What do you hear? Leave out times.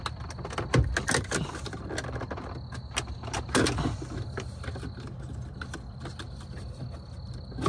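Mercedes W166 ML350 dashboard trim panels being handled and worked loose by hand: rubbing and scraping of trim with several sharp clicks and knocks at irregular intervals.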